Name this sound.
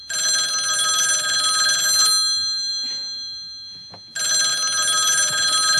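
telephone bell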